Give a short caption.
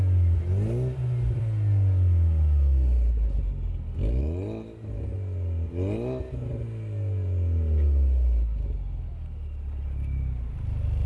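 Ford Mustang 2.3 EcoBoost turbocharged four-cylinder with an Armytrix full exhaust system, free-revved again and again while parked.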